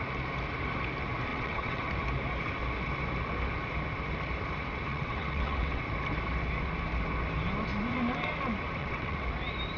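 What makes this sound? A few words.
rushing water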